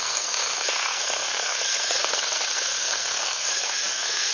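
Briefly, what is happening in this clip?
Angle grinder with an abrasive disc grinding down weld seams on the steel A-pillar of an Opel Manta B, tidying the repair.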